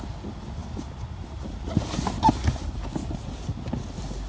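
Heavy folded PVC inflatable boat being shifted about inside a cardboard box: irregular knocks, cardboard scraping and rubbing of the stiff PVC, louder and busier about two seconds in.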